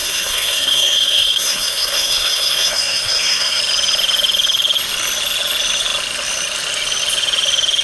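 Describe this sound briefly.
Night woodland chorus.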